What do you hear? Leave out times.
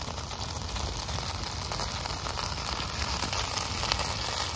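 Four burger patties sizzling steadily in a non-stick frying pan held over a wood campfire, with small crackles running through the hiss.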